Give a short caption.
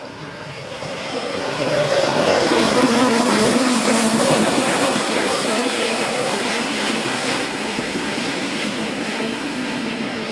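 Freight train passing.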